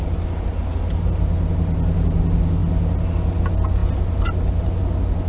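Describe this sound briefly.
Steady low rumble of a vehicle on the move: engine and tyre noise on the highway.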